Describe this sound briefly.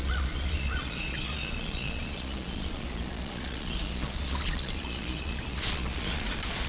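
Birds singing and chirping in the trees over a steady low rumble.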